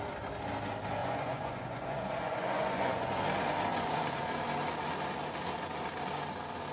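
A tube-cutting machine's saw disc cutting through thick-walled steel tube: a loud, steady cutting noise over the hum of the machine's motor.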